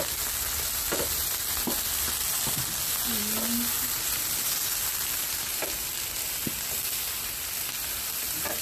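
Sliced zucchini, yellow squash and asparagus sizzling in a pan on the stove: a steady hiss with scattered small pops.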